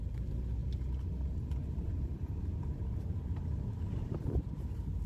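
Steady low road rumble and engine drone of a moving car, heard from inside the cabin.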